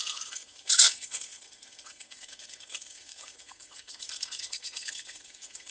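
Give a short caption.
Little egret nestlings giving soft, rapid ticking chatter calls.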